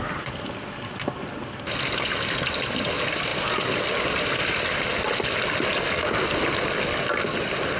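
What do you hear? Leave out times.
Chicken frying in oil in a pot over a wood fire, with the fire crackling: a steady sizzling hiss dotted with sharp pops and crackles.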